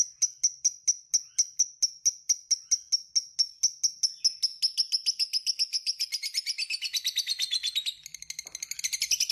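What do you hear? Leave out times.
Fischer's lovebird singing a long ngekek, a rapid, high chattering trill of fast repeated notes.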